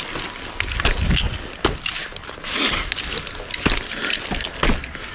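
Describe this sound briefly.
A tree climber's rigging hardware clinking and jingling, with irregular knocks, thumps and scuffs as he shifts his ropes and his position on the trunk; no saw is running.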